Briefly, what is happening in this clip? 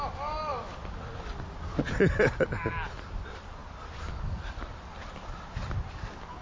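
A voice calling four or five short rising-and-falling notes in quick succession.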